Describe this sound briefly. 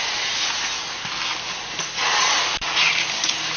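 A steady hiss throughout.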